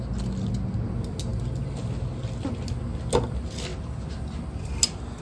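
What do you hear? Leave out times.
Metal kitchen tongs and a fork handling lettuce leaves on sandwiches: a few faint clicks and soft rustles.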